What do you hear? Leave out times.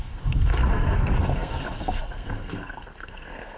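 Scuba diver breathing through a regulator underwater.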